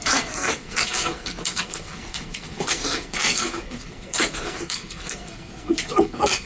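Close-up eating sounds of freshwater snails (tharoi) being sucked out of their shells: irregular wet sucking clicks and smacks, several a second.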